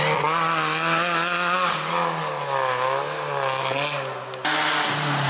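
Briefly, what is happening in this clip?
Peugeot 205 and 206 rally cars driven hard through bends one after another. Their engines rev up through the gears, and the engine note drops sharply and climbs again several times as they brake for corners and accelerate out.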